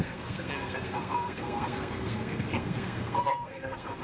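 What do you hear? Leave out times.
A man's voice leading a prayer in Arabic through a handheld megaphone, with a steady low background rumble.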